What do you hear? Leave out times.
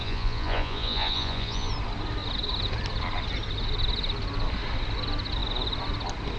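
A flock of flamingos honking across a lake in a dawn chorus.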